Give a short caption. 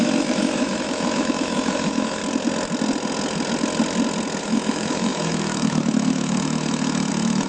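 Evinrude 4 hp two-stroke outboard motor running steadily with its leg in a tub of water, the propeller churning the water.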